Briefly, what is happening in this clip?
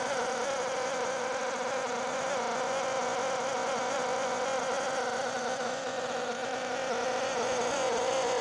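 Novarossi Kangaroo 7-transfer-port nitro engine in a 1/8-scale on-road RC car, running at a steady speed with a slightly wavering pitch during its first litre of break-in fuel.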